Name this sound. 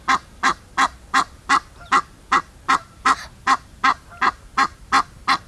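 goose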